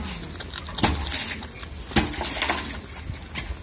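Young mongooses feeding on dead rats: faint, irregular crunching and clicking as they chew and tear at the carcasses.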